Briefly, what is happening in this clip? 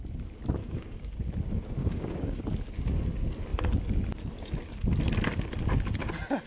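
Mountain bike ridden fast over a rough woodland dirt trail: wind rushing over the microphone, the rumble of tyres on dirt and a constant clatter of knocks and rattles from the bike over roots and bumps.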